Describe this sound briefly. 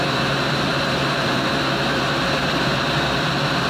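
Wind tunnel running steadily: a constant rush of air and fan noise with a low hum and a faint high whine, unchanging throughout.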